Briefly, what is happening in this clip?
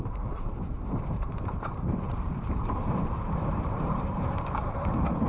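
Mountain bike rolling at speed: wind rushing over the camera microphone and tyres running over the pavement, with occasional clicks and rattles from the bike.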